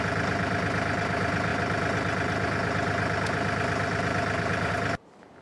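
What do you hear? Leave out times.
Compact tractor engine idling steadily.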